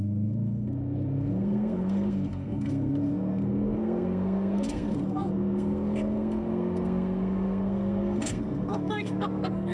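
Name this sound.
car engine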